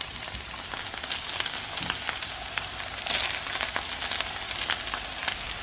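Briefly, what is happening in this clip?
Beef strips and onions frying in a pan: a steady sizzle with scattered crackles and pops, while broccoli florets are added on top.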